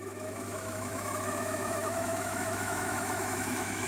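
SilverCrest Monsieur Cuisine Plus kitchen machine running on its dough-kneading program: the motor hums steadily while the blade churns dough in the stainless steel bowl.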